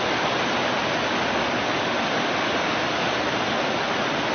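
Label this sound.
river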